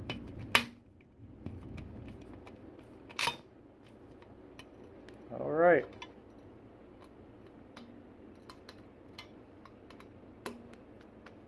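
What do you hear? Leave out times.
Hand screwdriver driving screws into a steel standing-desk leg frame, giving irregular sharp metallic clicks.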